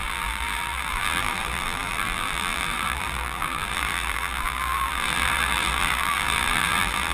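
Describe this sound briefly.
Airflow rushing over the camera's microphone in paraglider flight.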